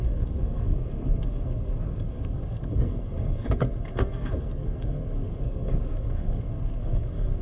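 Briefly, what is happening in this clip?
Vehicle interior sound while driving on a dirt road: steady engine and tyre rumble.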